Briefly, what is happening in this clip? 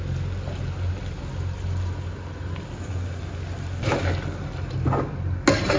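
Cooking in an aluminium pressure cooker pot on a gas stove: a steady low hum.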